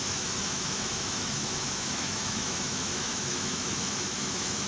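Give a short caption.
Sheet-fed offset printing press running.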